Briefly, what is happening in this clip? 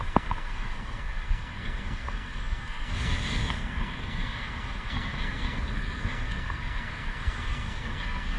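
Wind buffeting the microphone of a camera riding along a paved bike path, over a steady low rumble of travel, with occasional faint ticks.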